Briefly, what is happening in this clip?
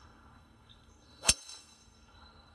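A golf driver striking a teed golf ball.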